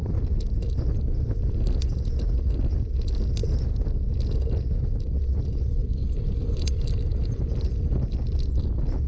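Wind rumbling on the microphone during a bicycle ride, with scattered small clicks and rattles from the bike.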